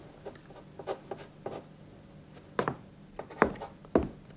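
Scattered light taps and scrapes, with a few sharper wooden knocks in the second half.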